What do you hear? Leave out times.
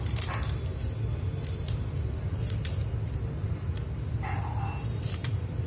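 Scissors snipping through a strip of washi tape, a few separate snips and crinkles of the paper tape being handled, over a steady low hum.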